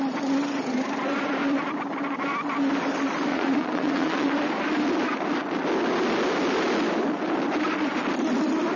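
The engine of a moving road vehicle running steadily, a continuous drone that rises slightly in pitch in the second half as it picks up speed, over rushing wind noise.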